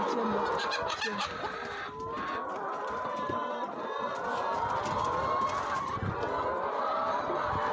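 A large flock of brown laying hens clucking all at once in a continuous crowded chatter, with a few short drawn-out calls over it. The hens are crowding and waiting eagerly for feed.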